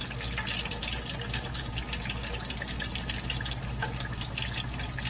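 Hot oil sizzling and crackling steadily in a cast-iron skillet around battered fish fillets frying golden.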